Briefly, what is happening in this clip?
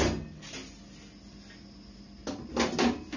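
Sheet-metal side panel of a Dell Inspiron 620 desktop case being fitted and slid shut.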